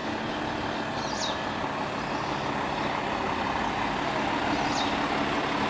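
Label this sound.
car engine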